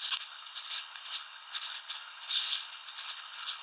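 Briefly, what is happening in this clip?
Rock pigeons pecking and shuffling at a seed feeder.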